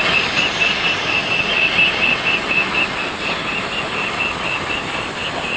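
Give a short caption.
Steam-hauled passenger train drawing up and passing close by.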